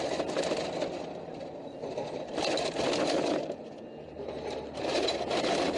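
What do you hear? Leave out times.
Military patrol vehicle driving over rough ground, heard from its open gun turret: a steady engine drone, with the turret gear rattling and several louder jolts.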